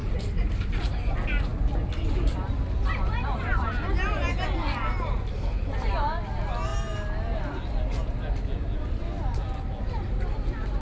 碧湖公園, Taipei City - children on the floor painting
Community Activities, Many children on the floor painting, Aircraft flying through